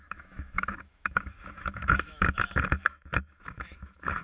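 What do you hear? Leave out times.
Handling noise from the camera being picked up and carried.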